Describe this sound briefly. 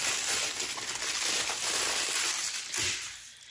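Plastic bubble wrap crinkling and rustling as it is pulled open by hand.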